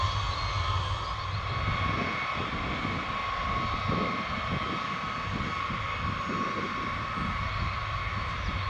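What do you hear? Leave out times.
Boeing B-52 bombers' Pratt & Whitney TF33 turbofan engines running at low power as they taxi.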